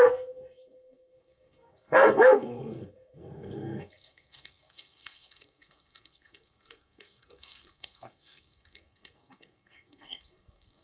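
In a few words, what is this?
dog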